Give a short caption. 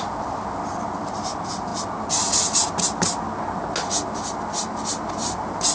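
A bristle paintbrush scrubbing and dabbing oil paint in short, quick scratchy swishes.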